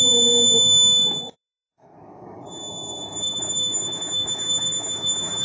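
Piezo buzzer on a homemade toy car sounding a steady, high-pitched continuous beep. It cuts off suddenly for about a second, then comes back on.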